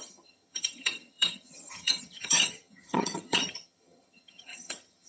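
Camshaft and metal valve-gear parts clicking and clinking against a Suzuki Hayate cylinder head as they are fitted and handled: a dozen or so light, irregular metallic clicks, the loudest a little past two seconds in.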